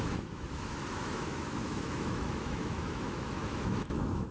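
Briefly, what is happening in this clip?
Sea surf surging and breaking through the rock chasms and blowholes of a limestone coast, a steady rushing wash of water, with wind buffeting the microphone.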